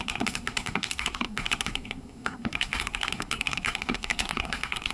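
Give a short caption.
Rapid, continuous typing on an Ikki68 Aurora mechanical keyboard fitted with Cow linear switches with UHMWPE stems, a silicone-dampened case and PBT keycaps.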